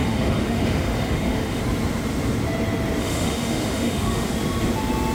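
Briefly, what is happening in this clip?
JR 205-series electric commuter train running into the platform and braking to a stop.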